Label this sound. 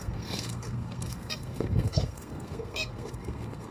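squeaky toy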